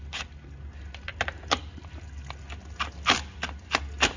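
Irregular sharp clicks and knocks from a cordless ratchet working a transmission oil-pan bolt loose, over a low steady hum.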